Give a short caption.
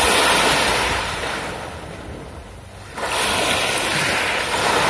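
Black Sea surf washing up on a pebble beach and drawing back.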